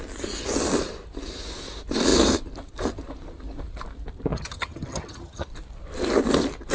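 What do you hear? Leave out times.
Close-miked noodle slurping and chewing.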